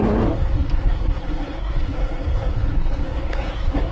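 Uneven low rumble of outdoor background noise, with a rustling swell at the start and a couple of faint clicks near the end.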